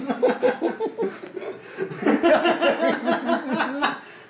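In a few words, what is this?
laughter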